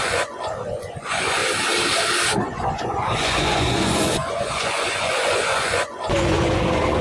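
A person blowing on a hot grilled oyster held in chopsticks to cool it: about four breathy puffs, each a second or so long, with short gaps between them.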